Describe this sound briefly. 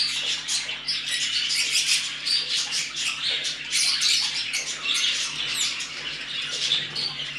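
Small caged parrots chattering and chirping without pause, with a faint low steady hum underneath.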